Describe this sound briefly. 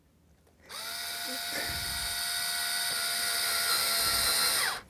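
Small cordless drill boring two pilot holes into the wooden layout fascia.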